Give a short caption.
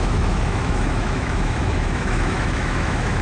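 Diesel engine of heavy earthmoving machinery running steadily, with a strong low hum under a broad noise.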